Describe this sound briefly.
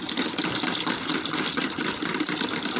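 Several lambs sucking milk from the rubber teats of a multi-teat bucket feeder: rapid, overlapping sucking clicks that keep going without a break.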